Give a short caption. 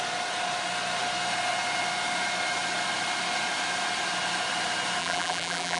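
Studer S20 CNC cylindrical grinder running with its grinding wheel spinning: a steady whine of several held tones over an even hum.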